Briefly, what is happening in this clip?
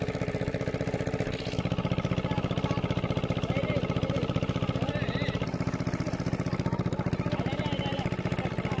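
An engine running steadily.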